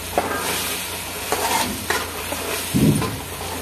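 A steel perforated spoon stirring and scraping tomato masala gravy as it sizzles in a metal kadhai, with scattered clicks of the spoon against the pan. There is a brief low thump a little after two and a half seconds in.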